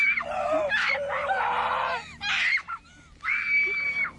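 Young person's acted screaming, as if in pain from being bitten in a play fight: a series of loud, high screams, the last a long held one near the end.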